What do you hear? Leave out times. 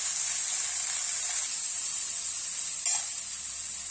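Onions and ginger-garlic paste sizzling in hot oil in a kadai while stirred with a steel ladle.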